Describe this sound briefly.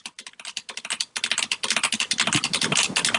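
Rapid keystrokes clicking on a computer keyboard as lines of code are pasted over and over. The keystrokes start faint and sparse.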